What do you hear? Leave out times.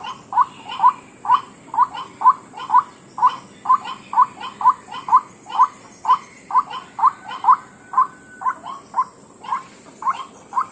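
White-breasted waterhen (ruak-ruak) calling.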